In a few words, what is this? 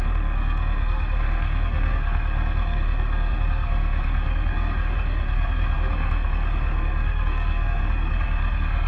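motorcycle engine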